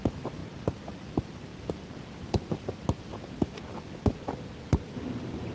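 Football being juggled: a string of sharp touches of the ball off the foot, about two a second, with one much louder strike near the end. A faint steady hum follows in the last second or so.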